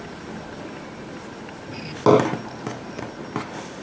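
A single sharp knock on a tabletop about two seconds in, followed by a couple of faint taps, as hands set the crochet work down flat on the table; otherwise quiet room tone.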